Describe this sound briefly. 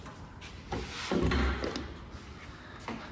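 Rear engine door of a New Holland 328 skid loader being unlatched and opened by hand.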